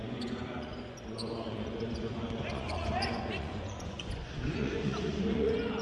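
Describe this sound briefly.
A football being kicked and bouncing on a sports hall floor in short sharp knocks.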